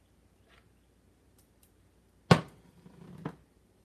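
A metal serving spoon knocks sharply once against kitchen dishware, followed by softer scraping and a clink about a second later, as food is scooped out for a layered casserole.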